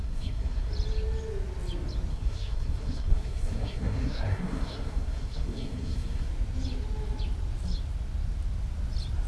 it heidenskip: ursuladijk - the city, the country & me: howling cows
howling cows in the stable, car passing by
the city, the country & Me: july 11, 2015
It Heidenskip, Netherlands, 11 July 2015